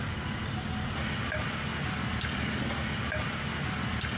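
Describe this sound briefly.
Scattered knocks and clinks of clay cooking pots, a clay lid and a wooden spoon being handled.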